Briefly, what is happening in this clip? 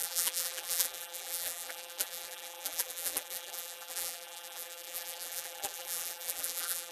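Blue painter's tape being peeled and torn away by hand from a 3D printer's glass bed: scattered faint crackles and ticks, over a faint steady hum.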